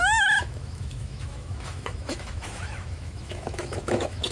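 A baby macaque gives one short high call, rising then falling in pitch, at the start. Afterwards come a few light taps and clicks, as of small hands on hard plastic.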